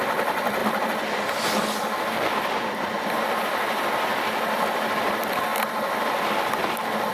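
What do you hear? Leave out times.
Wind rushing over the microphone of a camera on a moving bicycle, with tyre noise on tarmac.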